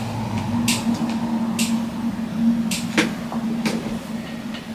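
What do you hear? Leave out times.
Irregular clicks and taps from hands working at a computer desk over a low steady hum.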